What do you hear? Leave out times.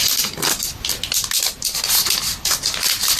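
Plastic card packaging crinkling and tearing as sealed photocard bags are opened by hand: a faint run of irregular rustles and crackles.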